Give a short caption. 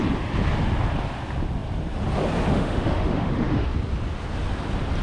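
Surf washing onto a beach, heavily overlaid by wind buffeting the microphone, a constant rumbling rush that swells and eases.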